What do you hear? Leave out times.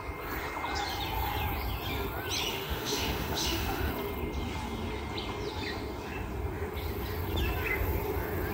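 Small birds chirping and calling, many short notes overlapping.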